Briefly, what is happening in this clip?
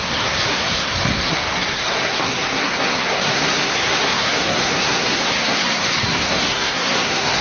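Heavy rain pouring down and floodwater rushing along a street, a steady wash of noise.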